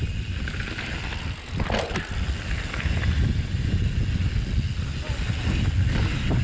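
Mountain bike riding down a dirt and gravel trail: tyres rolling and the bike rattling over rough ground, with wind rushing over the microphone. Clattering knocks about one and a half seconds in and again near the end.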